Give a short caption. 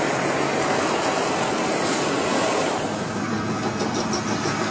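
An underground pipe-laying machine's engine running steadily.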